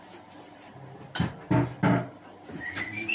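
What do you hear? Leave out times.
Irregular taps, knocks and scraping from hand work on a wall, with a stretch of quick scraping early on and a few sharper knocks.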